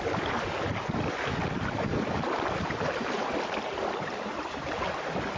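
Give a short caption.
Water rushing and splashing in a shallow stream, mixed with wind noise on the microphone.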